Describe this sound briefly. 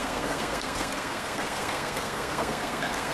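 Steady rain falling, an even hiss full of small drop patters.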